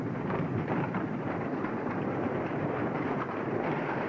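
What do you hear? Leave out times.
Wooden roller coaster car running along its track: a steady, dense rumble that keeps up without a break.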